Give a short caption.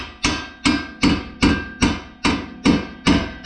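Hammer striking a small steel punch driven into the Ford Fiesta's front spindle to spread it open and free the lower ball joint.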